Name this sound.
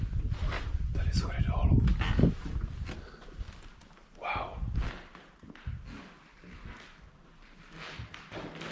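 footsteps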